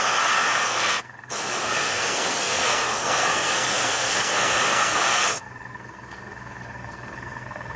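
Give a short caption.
A 0.2 mm dual-action gravity-feed airbrush spraying paint in three long hissing bursts with short breaks between them, as the last layer is sprayed on. A quieter steady hum fills the stretches before and after the spraying.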